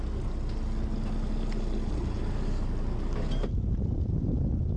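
Fishing boat under way: engine drone with wind buffeting the microphone and water rushing past the hull. A little over three and a half seconds in it cuts abruptly to a duller, low rumble of wind on the microphone.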